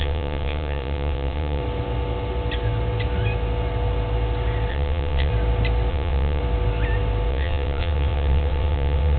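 Scattered short, high bird calls, single notes and pairs about half a second apart, over a steady low hum and rumble from the outdoor camera's microphone.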